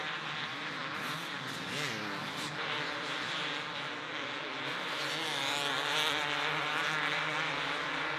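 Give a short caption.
A pack of two-stroke motocross bikes racing, many engines revving high and gliding up and down in pitch as they run through the gears.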